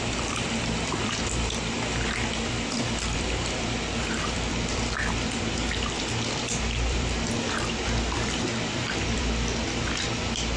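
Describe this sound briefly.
Wet squelching and smacking of raw chicken wings being mixed by hand with minced garlic and seasoning, heard as scattered soft clicks over a steady low background hum.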